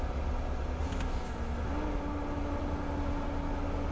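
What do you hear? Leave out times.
Volvo FH12 480 truck's 12-litre straight-six diesel engine pulling at road speed, heard inside the cab as a loud, steady low drone with tyre and road noise.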